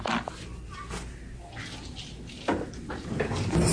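A few sharp clicks and a knock in a quiet small room, with faint handling noise. Near the end a steady low hum starts.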